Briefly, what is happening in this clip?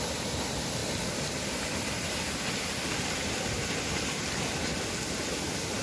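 Waterfall pouring down a rock face into a pool: a steady, loud rush of falling water heard close to the fall.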